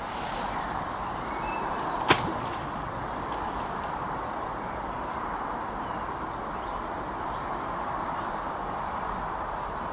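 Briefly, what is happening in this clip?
A carp rod being cast: a whoosh.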